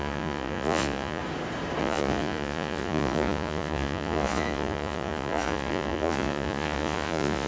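Flat wagons of a track-laying train rolling slowly along provisional track, the wheels clacking over rail joints about once a second over a steady rumble.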